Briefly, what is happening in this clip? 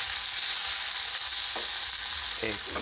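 Soaked poha and fried peanuts sizzling in hot oil in a kadhai while a wooden spatula stirs them, with scattered light knocks and scrapes of the spatula against the pan.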